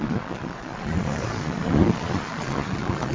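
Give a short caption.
Road traffic passing, with wind buffeting the microphone as a low rumble.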